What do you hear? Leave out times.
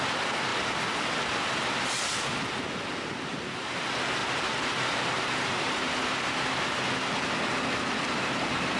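Heavy rain falling steadily, a dense even hiss.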